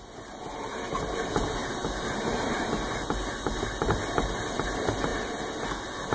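Hand-turned drill press boring into a block of wood: the bit cutting gives a faint, steady rasp with light scattered ticks.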